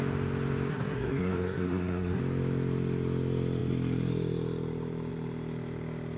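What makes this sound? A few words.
scooter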